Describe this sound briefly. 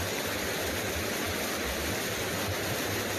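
Small mountain creek flowing steadily, a continuous even hiss of running water.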